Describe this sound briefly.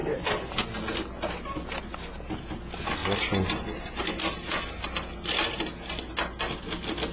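Irregular small metallic clicks and rubbing as hands and a hand tool work at the brass fittings and wires of a Midmark Ritter M7 autoclave while the temperature gauge is fitted back in place.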